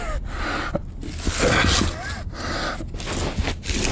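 A man straining as he pushes a granite headstone, slid forward off its base, back into place, with a short hard breath of effort about halfway through.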